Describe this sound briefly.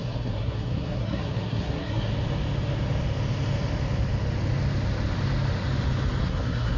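Chevrolet pickup truck loaded with a cab-over camper driving slowly toward the listener, its engine running steadily and growing gradually louder as it approaches.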